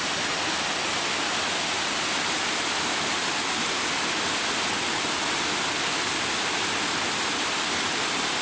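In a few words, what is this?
waterfall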